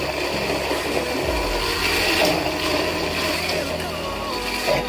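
Electric countertop blender running steadily, its motor grinding a thick mash of tempeh and fish thinned with a little cooking water.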